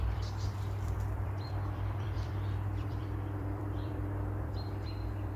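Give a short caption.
Small songbirds chirping in short, high, repeated double notes.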